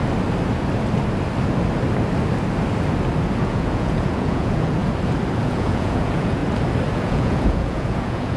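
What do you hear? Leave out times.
Whitewater rapids rushing around a kayak.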